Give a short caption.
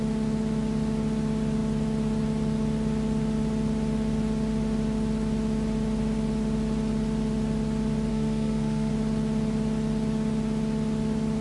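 Steady machine hum with several constant tones over a hiss, unchanging throughout. It does not rise or fall as the aircraft in the picture pass.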